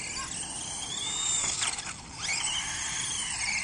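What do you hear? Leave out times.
Helion Animus 18TR 1/18-scale electric RC truck's motor and gears whining, the pitch climbing and falling again and again as it speeds up and slows down, with brief breaks when the throttle is let off.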